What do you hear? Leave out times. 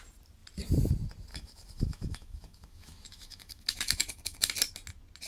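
Small screwdriver tip scraping white coating off the strain gauge on an aluminium load-cell bar, in quick runs of short, hissy scratching strokes with brief pauses.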